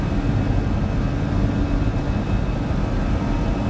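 Steady flight-deck noise of an Airbus A320-214 in flight: an even rush with a faint steady high whine and a low hum beneath it.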